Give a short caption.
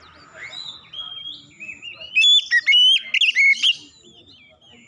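Oriental magpie-robin singing: three loud bursts of varied whistled phrases with quick rising and falling notes, separated by short pauses.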